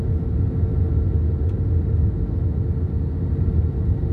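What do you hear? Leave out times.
Airbus A321-131 airliner with IAE V2500 engines: a steady, loud low rumble of engines and airflow with a constant mid-pitched hum, unchanging throughout.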